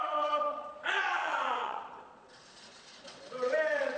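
A man singing loudly solo without accompaniment: a held note, then a loud falling wail about a second in, and another swooping note near the end.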